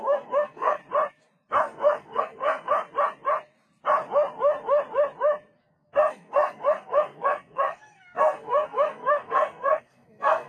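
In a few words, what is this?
dog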